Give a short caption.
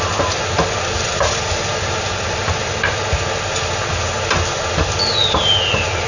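Minced garlic sizzling in a little oil in a non-stick frying pan, stirred with a wooden spatula that scrapes and taps against the pan at irregular moments.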